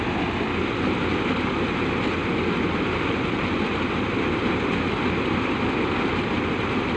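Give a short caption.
Eicher tractor's diesel engine running steadily, driving a tractor-mounted mini harvester whose unloading auger is discharging threshed grain. The machine noise is continuous and even.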